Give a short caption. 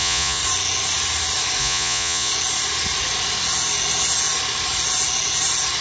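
Angle grinder with an abrasive disc grinding a steel sprocket.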